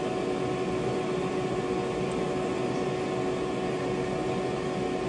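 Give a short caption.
Refrigeration trainer's evaporator fan running with a steady hum, holding two even tones. The compressor and outdoor unit are stopped in the off-cycle while the temperature controller waits for the evaporator to warm up to its cut-in point.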